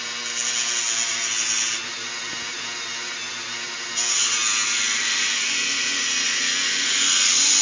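Handheld rotary tool spinning a thin cut-off disc, its motor whining steadily, with two spells of hissing grind as the disc cuts into a clear plastic windshield: one about half a second in, lasting about a second and a half, and a longer one from about four and a half seconds in that grows louder and stops suddenly near the end.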